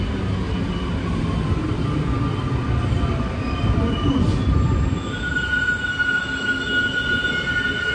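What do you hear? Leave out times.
Alstom NS-93 metro train heard from inside the car, with its running noise throughout.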